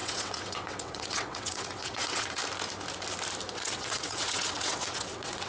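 Thin plastic bag crinkling in irregular small crackles as fingers handle it and work at its opening.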